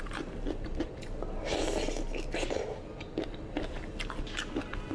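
Close-miked eating sounds of shrimp in chili sauce: wet clicks and crackling as the shell is pulled off by hand, then chewing and mouth clicks, with a denser crackly stretch around the second second.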